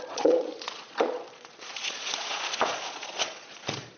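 Bubble wrap crinkling and rustling as a wrapped package is handled and pulled out of a cardboard box. The crackles come in irregular sharp clicks with a few short squeaks, louder in the first half and dying down near the end.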